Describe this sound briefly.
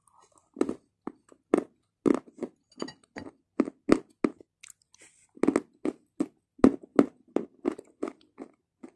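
Loud close-up crunching and chewing of chalk pieces dipped in wet clay: runs of sharp bites and crunches with short lulls between mouthfuls.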